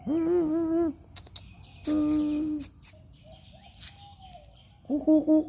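A puppy whining in three high cries: two long cries of under a second each, then a short broken cry of three quick pulses near the end, the loudest.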